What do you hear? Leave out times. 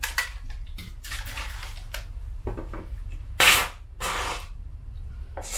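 A polyurethane foam gun and can being handled.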